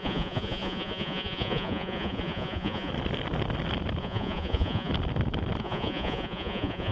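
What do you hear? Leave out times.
Wind buffeting the microphone aboard a sailing yacht under way, over the wash of water along the hull and the steady running of the boat's engine.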